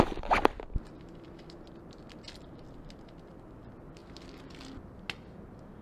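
Rustling and knocking as a handheld camera is set down on rock, then a run of faint clicks and crinkles from a small plastic tube being handled, with one sharper click about five seconds in.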